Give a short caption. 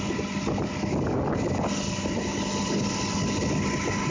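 Motorboat engine running steadily at speed while towing a rider.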